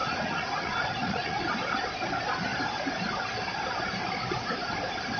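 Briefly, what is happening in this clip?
Steady rain falling, an even hiss with a faint steady tone running through it.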